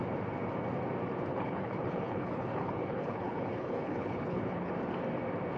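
Large CNC horizontal boring mill running, a loud, steady machine noise with a faint high whine held throughout.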